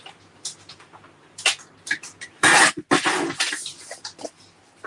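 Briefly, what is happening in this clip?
Cardstock being slid and cut on a paper trimmer: short scratchy rasps of card and blade.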